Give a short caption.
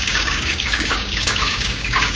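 Battered chicken pieces deep-frying in a wok of hot oil.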